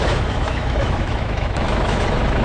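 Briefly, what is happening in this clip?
Safari jeep driving along a dirt forest track: a steady engine and road rumble, heavy in the low end.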